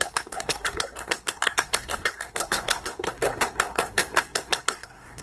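A fork beating raw eggs in a small bowl, its tines ticking quickly and evenly against the side of the bowl. It stops shortly before the end.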